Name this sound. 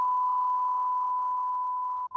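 test tone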